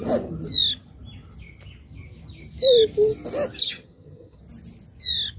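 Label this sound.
bird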